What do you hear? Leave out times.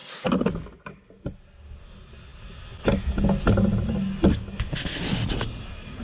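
Handling noise from a GoPro being picked up and repositioned: scattered knocks and rubbing on the camera body.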